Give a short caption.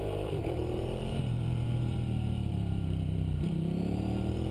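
Ducati Hypermotard 1100's air-cooled L-twin engine at full track pace, revving up through the gears and dropping back under braking, its pitch rising and falling over and over from corner to corner.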